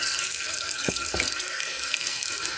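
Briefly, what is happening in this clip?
Hot cooking oil sizzling steadily in a pressure cooker pot.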